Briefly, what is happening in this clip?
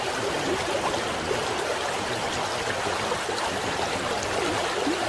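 Steady running-water sound, an even rush that neither breaks nor changes.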